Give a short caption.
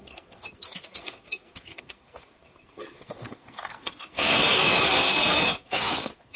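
Light clicks and clinks of hand tools and small engine parts being handled.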